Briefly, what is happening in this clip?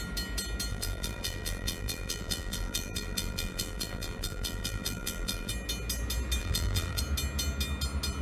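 Grade-crossing warning bell ringing steadily and rapidly over the engine of an EMD GP38-2 diesel locomotive (a 16-cylinder two-stroke 645) at the crossing.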